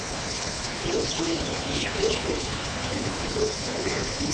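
Steady heavy rain hissing, with a pigeon cooing in repeated low, wavering phrases from about a second in.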